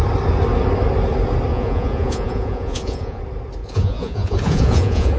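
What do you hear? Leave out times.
Semi-truck's diesel engine running as the truck rolls slowly forward, heard from inside the cab.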